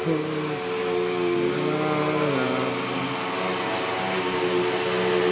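Household vacuum cleaner running steadily: an even rushing noise with a constant hum, and lower tones that dip and shift in pitch a few times.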